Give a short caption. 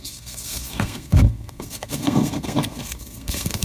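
Cardboard baseball cards sliding and rubbing against each other as a hand-held stack is thumbed through.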